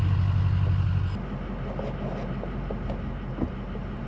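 Truck engine running with a loud, steady low rumble, heard from the driver's seat. About one and a half seconds in it cuts off suddenly, leaving a quieter steady low rumble with a few faint clicks.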